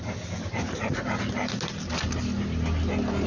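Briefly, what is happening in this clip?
Pet dogs panting at close range.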